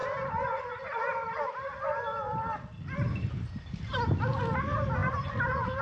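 A pack of Porcelaine hounds giving tongue as they run, many overlapping wavering cries at once. The cries thin out briefly near the middle, then pick up again.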